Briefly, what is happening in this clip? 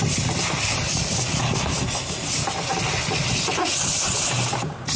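Karcher SC2 steam cleaner jetting steam on its high setting through a cloth-covered brush head that is scrubbed over a fabric car seat: a steady high hiss with the rub of the cloth and brush on the fabric.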